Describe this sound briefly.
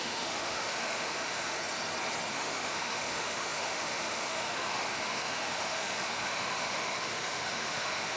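Hair dryer switching on and running steadily, a loud rush of air with a faint motor whine, as it blows over wet gouache paint to dry it.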